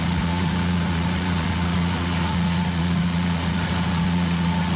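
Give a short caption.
Boat engine running steadily at cruising speed.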